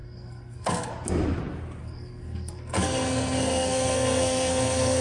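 Two metal clunks from the LeBlond engine lathe's controls, then its drive motor switches on about two and a half seconds in and runs with a steady hum, set up for a new spindle speed.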